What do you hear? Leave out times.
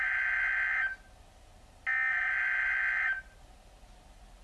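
Emergency Alert System tornado warning broadcast.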